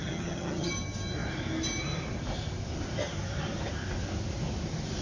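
Mine-train ride cars rumbling steadily along their track through the ride's tunnels. About a second in and again just before two seconds there is a brief high metallic ring.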